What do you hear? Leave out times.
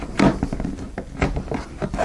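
Cardboard box being handled and its flaps opened: rustling and scraping of cardboard.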